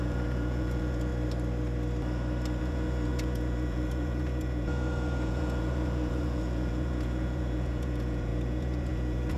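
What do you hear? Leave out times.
John Deere 1025R compact tractor's three-cylinder diesel engine running steadily while pulling a corn planter row unit through tilled soil. The sound changes abruptly at the shot cuts: it is louder.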